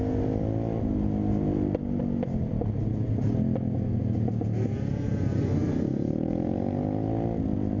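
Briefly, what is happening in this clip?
Pit bike's single-cylinder engine revving repeatedly, its pitch climbing on each pull and falling back at each shift or throttle-off, heard from on the bike at riding speed with a steady low rumble of wind underneath.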